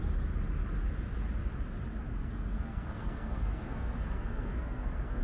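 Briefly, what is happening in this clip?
Steady city street traffic: a continuous low rumble of passing road vehicles.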